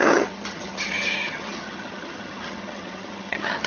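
A man's short, loud wordless vocal noise, a grunt or snort, at the start, followed by quiet with a few faint clicks over a steady low electrical hum.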